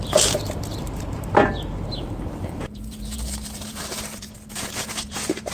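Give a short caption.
Objects being handled on a stone worktop.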